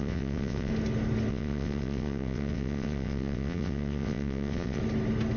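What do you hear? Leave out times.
Combine harvester running steadily as it harvests corn, heard from inside the cab: a constant, even drone with steady humming tones from the engine and threshing machinery.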